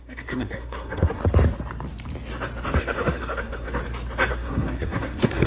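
An animal panting, with irregular scuffing and rustling noises.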